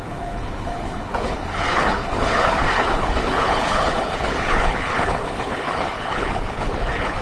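A railway crossing bell dinging about two to three times a second, then drowned out about a second in by a train running past with a steady rumble and rush.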